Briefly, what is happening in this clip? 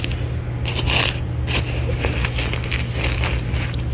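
A pet brush's bristles scratching and rolling through the fur ruff of a down parka, with the nylon shell crinkling, in a series of separate short strokes over a faint steady low hum.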